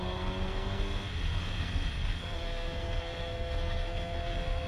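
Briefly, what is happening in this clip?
Sportbike engine under way.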